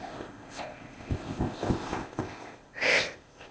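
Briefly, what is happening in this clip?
A small dog shaking and worrying a pillow in its mouth: irregular soft thumps, fabric rustles and scuffles on a rug.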